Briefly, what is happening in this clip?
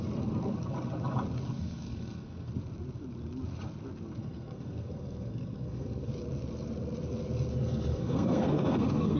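Steady low rumble of a car cabin in the rain.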